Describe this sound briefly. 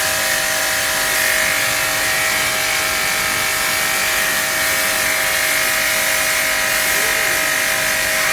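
Water jet from an electric pressure washer hissing as it sprays a plastic air-conditioner panel.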